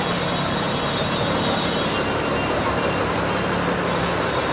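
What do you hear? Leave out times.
A lorry's diesel engine running steadily amid general street noise.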